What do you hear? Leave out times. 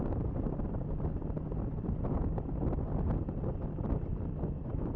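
Heavy wind buffeting the microphone of a camera on a moving motorcycle, with the motorcycle's engine running underneath.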